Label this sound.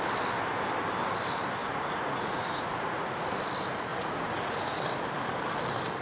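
insect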